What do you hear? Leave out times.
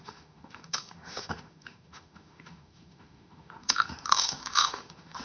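Close-miked chewing and crunching of food, with irregular crunchy bites and mouth clicks, a few of them much louder than the rest.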